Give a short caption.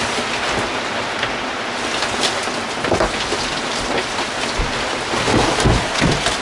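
A cardboard guitar box and its plastic wrapping being handled during unpacking.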